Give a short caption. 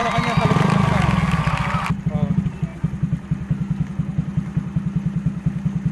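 Suzuki Raider J motorcycle engine running at idle with a steady rapid beat, the oil treated with an engine oil additive.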